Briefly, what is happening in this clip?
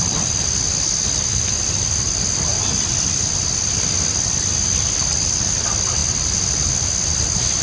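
Steady high-pitched insect chorus, one unbroken drone, over a low background rumble.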